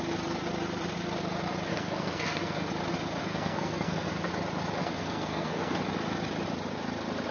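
Small stationary engine running steadily, driving a belt-driven tomato washing and sizing machine whose rollers and conveyor turn with it.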